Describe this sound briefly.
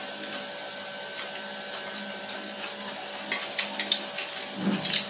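Close-up eating sounds: chewing and mouth smacks on noodles.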